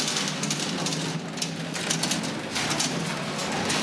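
Building-site noise: a steady low hum with irregular rattling and knocking, as workers push steel wheelbarrows across a concrete floor.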